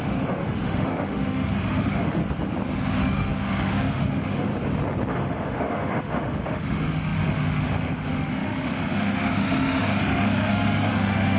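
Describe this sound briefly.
Forage harvester chopping maize and a John Deere tractor pulling a silage wagon alongside it, their diesel engines running steadily.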